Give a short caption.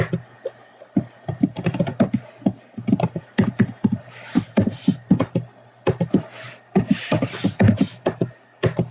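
Computer keyboard being typed on, in fast continuous runs of keystrokes.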